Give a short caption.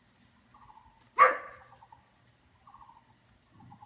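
Formosan Mountain Dog mix puppies playing.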